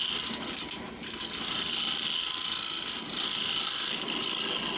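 Hand-held turning tool cutting the face of a wooden disc spinning on a wood lathe: a rasping hiss of shavings coming off, over the steady run of the lathe. The hiss swells and eases, with a brief lull about half a second in.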